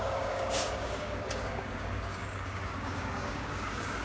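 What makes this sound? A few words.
machine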